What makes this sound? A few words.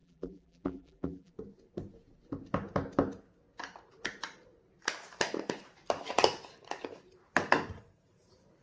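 ink pad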